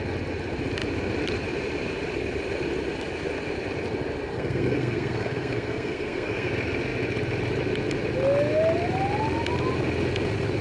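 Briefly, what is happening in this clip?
Motorcycle engine running on the move, its pitch rising and falling with the throttle, over a steady rushing noise of wind and road.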